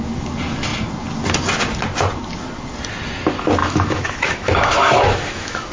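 Hands handling a DJI Ronin-SC gimbal and its parts in a foam-lined hard carrying case: scattered clicks, knocks and rubbing, starting about half a second in.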